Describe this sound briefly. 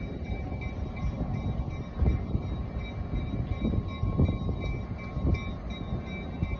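Diesel locomotive moving slowly past, its engine giving a steady low rumble with occasional louder swells.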